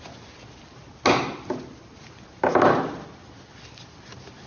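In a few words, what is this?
palette knife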